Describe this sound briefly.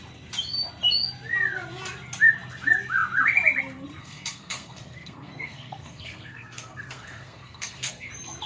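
White-rumped shama calling: fast runs of short chirping notes.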